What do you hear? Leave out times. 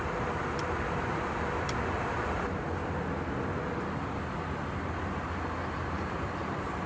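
Steady cabin noise of an Airbus A321 airliner in flight: an even, loud rushing roar from the engines and air streaming past the fuselage.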